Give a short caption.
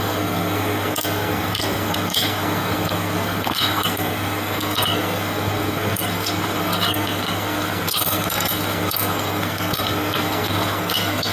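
Steel open-end wrench clinking and ticking against a nut and threaded rod as it is worked around in short strokes, tightening a puller to draw the small camshaft bearing out of a Yamaha FZ150i cylinder head. The clicks come irregularly.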